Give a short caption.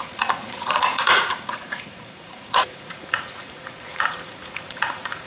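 Precision screwdriver turning small screws into a Toniebox's plastic housing: scattered light clicks and scrapes.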